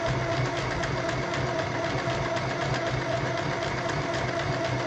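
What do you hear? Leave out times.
Small electric sewing machine running steadily, its motor humming and the needle stitching through fabric in a rapid, even patter.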